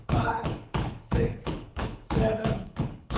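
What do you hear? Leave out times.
Shoes tapping on a hardwood floor as several dancers practise tap triplets, three quick taps to each beat, in a fast even rhythm.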